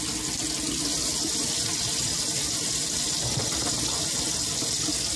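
Kitchen faucet running in a steady stream into a stainless-steel sink.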